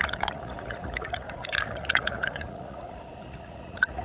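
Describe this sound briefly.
Spring water trickling and splashing over a small weir in a canal, with a few faint chirps.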